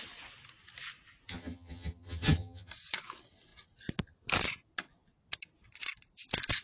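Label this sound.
rifle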